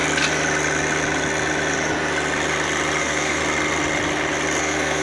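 John Deere compact tractor engine running at a steady speed while its front-loader grapple lifts a large ash stump.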